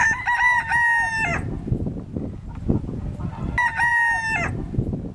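Pavlovskaya rooster crowing twice, a long crow about a second and a half and then a shorter one about halfway through, with irregular low thuds underneath.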